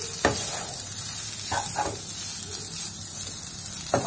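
Maggi noodles stir-frying in a non-stick pan with a steady sizzle, as a spatula scrapes and tosses them four times.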